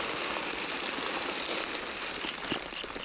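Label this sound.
rustling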